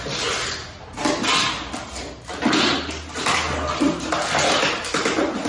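Protective plastic film being peeled off a stainless steel worktop: a series of irregular crackling, rustling pulls with a few short squeaks, and one sharper crack about two and a half seconds in.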